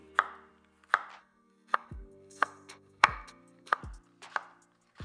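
Chef's knife dicing a tomato on a wooden cutting board: about eight sharp knocks of the blade striking the board, evenly paced at roughly one every two-thirds of a second.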